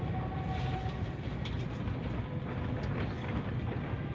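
Automatic car wash machinery running with a steady low rumble, with scattered clicks and knocks over it.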